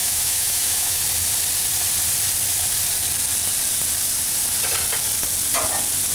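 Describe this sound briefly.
Pork filet mignon medallions sizzling steadily in a hot frying pan, deglazed with the leftover marinade poured over them.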